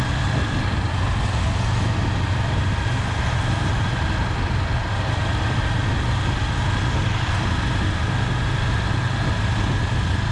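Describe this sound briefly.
Honda 400X motorcycle's parallel-twin engine running at a steady low pitch, with no revving.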